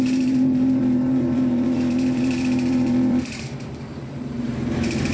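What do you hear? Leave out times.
Scania OmniCity bus's diesel engine and drivetrain heard from inside the passenger saloon while the bus drives, its note changing pitch a few times as it goes through the gears.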